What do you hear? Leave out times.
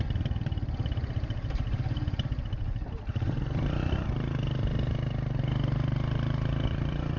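Engine of the vehicle being ridden in, running steadily at low speed with rattling from the body, heard from inside.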